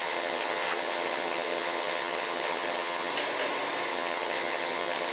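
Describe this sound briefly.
Sliced shiitake mushrooms sizzling and bubbling steadily in butter, oil and soy sauce in a hot wok, with a few faint taps of the wooden spatula against the pan.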